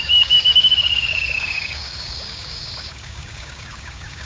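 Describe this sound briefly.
Rufous-tailed jacamar singing.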